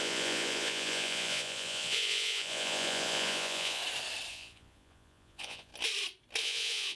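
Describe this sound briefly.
Drill press running as a small bit drills pin holes through an antler handle and a knife's steel tang.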